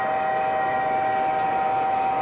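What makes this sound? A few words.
train horn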